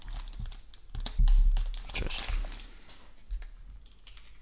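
Trading cards being flipped through by hand: a run of small, irregular clicks and rustles, with one louder thump about one and a half seconds in.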